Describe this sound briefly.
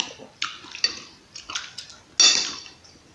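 A person eating egg noodles in soup: after a quiet start, a few short chewing and mouth noises.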